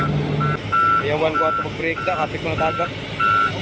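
Excavator's warning alarm beeping at an even pace, one short high beep about every 0.6 seconds, over the low steady hum of its engine, which fades under a second in.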